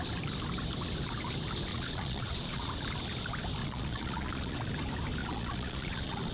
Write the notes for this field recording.
Recording from bank of Perunque Creek in Quail Ridge Park